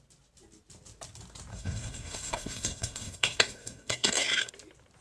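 Kitchen clatter as mustard is put on bread: a knife and plate clinking, knocking and scraping on a counter, with scattered clicks. One sharp click at the start, then a busier run of clatter from about a second in.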